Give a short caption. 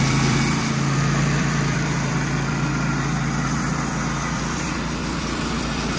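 Wood-Mizer LT15 Wide portable bandsaw mill running steadily, its band blade sawing through a cypress log.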